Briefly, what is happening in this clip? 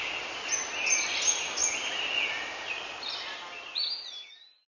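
Several birds calling and singing over a steady outdoor background hiss.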